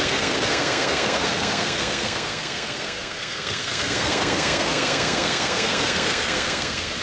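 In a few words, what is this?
water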